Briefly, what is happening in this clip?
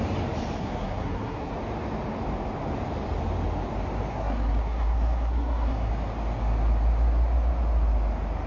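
Steady noise of road traffic, cars and buses, heard from a footbridge above a busy road.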